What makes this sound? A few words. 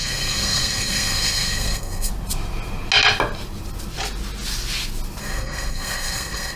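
hand rubbing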